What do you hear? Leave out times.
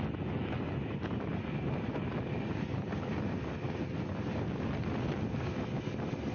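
Speedboat engine running at speed, with wind buffeting the microphone.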